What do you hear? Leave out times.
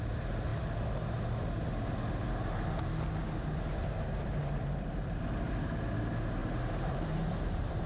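Harley-Davidson Dyna Low Rider's air-cooled V-twin running under load at track speed, heard from a camera mounted on the bike.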